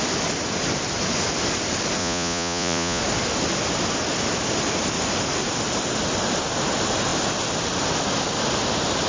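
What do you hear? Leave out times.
Flood-swollen Tietê River rushing over rocky rapids and falls after heavy rains: a steady, loud wash of white water.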